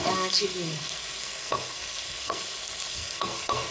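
Metal spatula knocking and scraping against a wok as chili paste is stirred, a few separate strikes at first, then quicker ones near the end. Underneath, the blended dried-chili paste with belacan sizzles steadily as it fries in oil.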